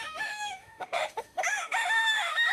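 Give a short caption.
Several henny gamefowl roosters crowing one after another, with some clucking between the crows.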